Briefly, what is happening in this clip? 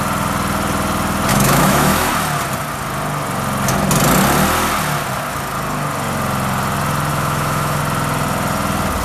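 John Deere L100 riding mower engine.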